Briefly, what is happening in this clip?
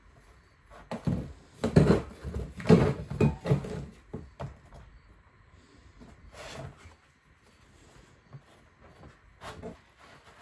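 Knocks and clatter of spray cans and boards being handled on a work table.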